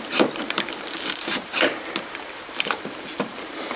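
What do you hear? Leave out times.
Knife blade and screwdriver scraping and clicking against the edge of a plastic wall switch plate, the knife working at the glue behind it, which is not cutting. Irregular light scrapes and sharp ticks, a few of them louder.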